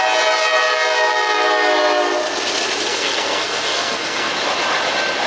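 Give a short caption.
Norfolk Southern GE Dash 9 (D9-40CW) locomotive's air horn sounding the grade-crossing signal as it approaches: two long blasts, a short one, and a final long one. After the last blast the train's rumble continues as the autorack cars pass.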